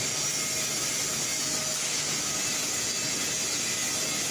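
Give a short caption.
Continuous mercerising range running: a steady machine hum and hiss from its rollers and drive motors, with a constant low hum and a high hiss.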